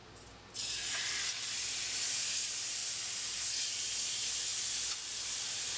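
Pork butt steaks sizzling loudly as they are laid into hot olive oil in a skillet. The sizzle starts suddenly about half a second in and then holds steady.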